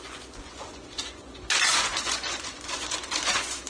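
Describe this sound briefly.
Scattered knocks and clicks of someone moving about a kitchen out of view, doors and items being handled.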